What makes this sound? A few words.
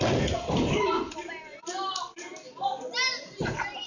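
wrestling ring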